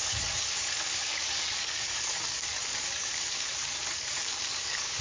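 Hot oil sizzling and bubbling steadily in an electric countertop deep fryer as squid deep-fries in the basket. Two soft, dull bumps, about half a second in and near the end.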